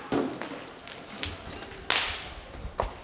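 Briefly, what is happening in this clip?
Four loud explosive bangs with long echoing tails.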